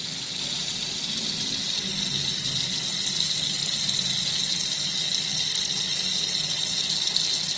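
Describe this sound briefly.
Kitchen tap running a steady stream of water onto raw chicken pieces in a plastic basin in a sink, a continuous splashing hiss.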